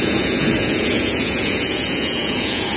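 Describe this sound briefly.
Steady aircraft engine noise on an airport apron, a continuous roar with a high-pitched whine above it.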